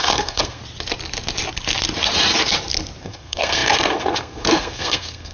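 Plastic tubing pulled out of the spiral channel in a retractable tonneau cover canister's clear plastic end cap, with its taped paper tag peeled loose: irregular crinkling and scraping with scattered clicks.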